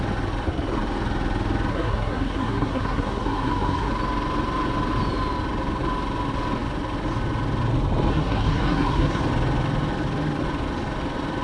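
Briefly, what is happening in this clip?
Motorcycle engine running steadily while the bike is ridden along a road, heard from the bike itself.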